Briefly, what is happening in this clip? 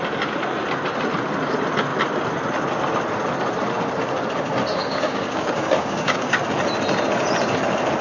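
Accucraft 16 mm scale live-steam Hunslet model locomotive running slowly.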